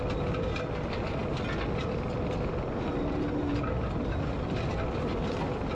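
Skid steer diesel engine running steadily under load while its hydraulic landscape power rake churns through dry soil. Frequent small clicks and rattles run through the steady rumble.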